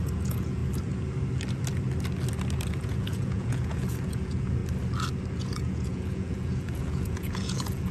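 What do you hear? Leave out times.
A baby macaque chewing and crunching snack chips, with scattered small crisp clicks. A steady low hum runs underneath.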